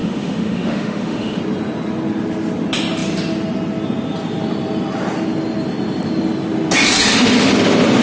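Steady mechanical hum with a single knock about two and a half seconds in. About six and a half seconds in, a much louder rushing mechanical noise starts suddenly.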